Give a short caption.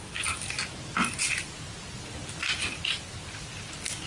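Metallic slime being stirred and folded with a plastic spoon in a plastic bowl: a string of short, irregular clicks, some in quick pairs or clusters.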